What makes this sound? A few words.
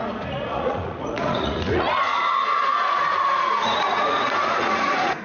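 volleyball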